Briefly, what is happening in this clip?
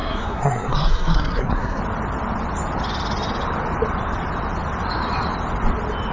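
Corvids cawing now and then over a steady background hiss, with several low thumps standing out as the loudest moments.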